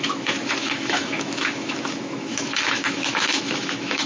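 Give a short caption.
Plastic bag crinkling as it is squeezed and shaken to pour fine mixed-bed deionization resin beads into a refillable DI filter cartridge, with many irregular crackles. The resin is slow to come out of the bag.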